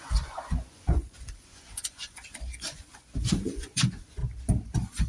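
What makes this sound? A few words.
footsteps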